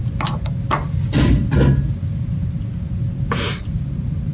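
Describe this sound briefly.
Handling noise of a phone being shifted against a microscope eyepiece: a few faint clicks.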